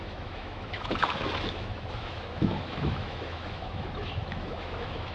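Water lapping and sloshing around a kayak, with a brief louder burst of noise about a second in and a short knock near the middle.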